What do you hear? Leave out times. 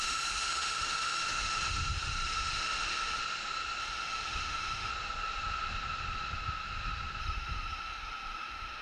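Lockheed C-5 Galaxy's four turbofan engines passing low overhead on approach: a loud high whine over a deep rumble.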